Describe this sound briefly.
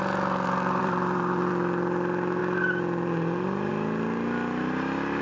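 Cadillac sedan doing a burnout: its engine is held at high revs while the rear tyres spin.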